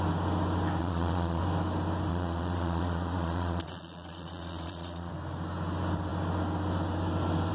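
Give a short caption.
Drawn-arc stud welding of shear studs through steel deck.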